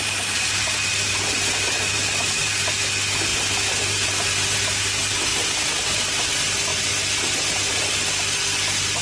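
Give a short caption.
Automatic hinge assembly machine and its vibratory bowl feeders running: a steady low hum under an even hiss of machinery noise.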